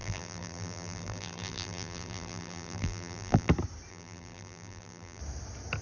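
A quick cluster of sharp knocks about three and a half seconds in and another short knock near the end, over a steady low hum and a faint high hiss.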